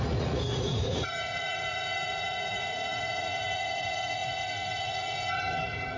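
Sports-hall horn sounding one long, steady blast of about four and a half seconds, starting about a second in, over the noise of the crowd.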